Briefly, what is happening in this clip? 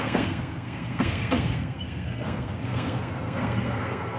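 Empty Sggnss-XL container flat wagons rolling slowly past at close range, their wheels clattering and knocking over the rail joints, with a few short wheel squeals.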